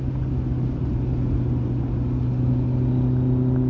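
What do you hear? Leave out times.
Honda Prelude's swapped G23 four-cylinder engine heard from inside the cabin, pulling up through the gears.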